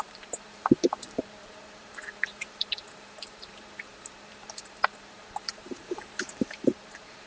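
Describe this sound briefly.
Close-miked eating of ice cream: wet mouth clicks, smacks and chewing sounds coming as an irregular patter of short sharp ticks.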